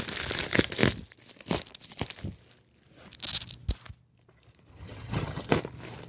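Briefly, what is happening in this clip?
A mailing envelope being torn open by hand, with paper and packaging crinkling in long spells.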